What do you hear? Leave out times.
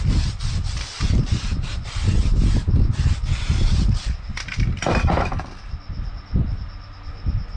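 Aerosol spray-paint can hissing in a run of short bursts, with fingers rubbing paint across the canvas.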